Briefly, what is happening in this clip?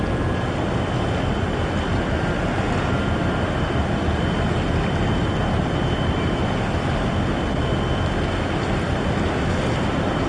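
Wind on the microphone: a steady low rumbling noise with a few faint thin tones coming and going over it.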